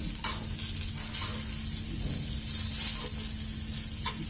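Stuffed okra sizzling in oil in a shallow pan on low heat while a steel spoon turns the pieces, with a few light clicks of the spoon against the pan.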